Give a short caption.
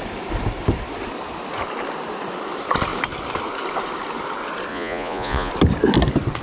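Water moving around a plastic fishing kayak, with wind on the microphone, broken by several short knocks and splashes while a hooked smallmouth bass is landed in a net.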